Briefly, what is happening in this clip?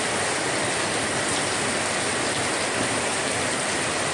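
Heavy tropical rain falling steadily, a constant even hiss of rain on grass and ground.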